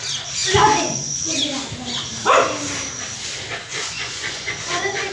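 A dog giving two short barks, about half a second in and just under two and a half seconds in.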